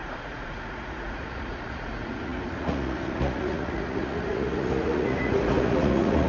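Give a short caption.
Shinano Railway 115-series electric train accelerating, its traction motors whining in several tones that climb steadily in pitch.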